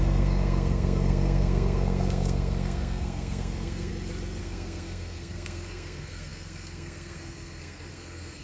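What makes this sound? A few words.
car engine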